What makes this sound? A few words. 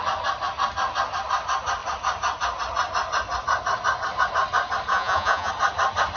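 model train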